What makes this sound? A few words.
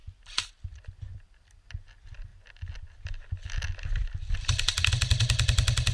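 airsoft gun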